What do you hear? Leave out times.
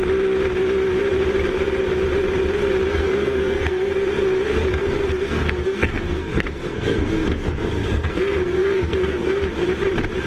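Grand Prix hydroplane's racing engine running hard at speed, heard from inside the cockpit: a loud, steady drone that wobbles slightly in pitch, over a constant rush of wind and water.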